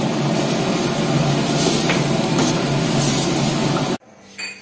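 Steady loud roar and sizzle of a pan of curry cooking over a high gas flame, cut off abruptly about four seconds in.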